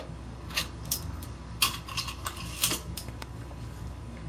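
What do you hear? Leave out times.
Light, irregular clicks and taps of a steel spoon and a small steel bowl against a plate as flour is spooned out and a bowl of chili powder is handled, about a dozen scattered ticks.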